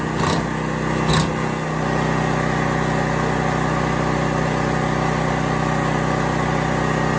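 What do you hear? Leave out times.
Small portable engine generator running steadily.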